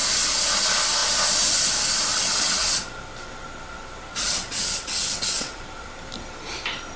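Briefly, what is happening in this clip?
Airbrush spraying paint through a homemade spatter cap (a screen over a cut caulking-tube tip), an airy hiss of compressed air. It comes first as two short bursts.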